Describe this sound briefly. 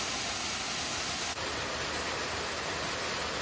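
Waterfall in heavy flow: a steady noise of falling water.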